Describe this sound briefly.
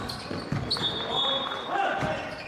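Live basketball game sound in an indoor gym: balls bouncing on the court and players' indistinct shouts, echoing in the hall.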